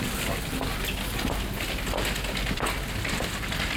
mettmann, mittelstrasse, schritte und rollen
schritte und gezogene rollkoffer auf kofsteinpflaster
- soundmap nrw
project: social ambiences/ listen to the people - in & outdoor nearfield recordings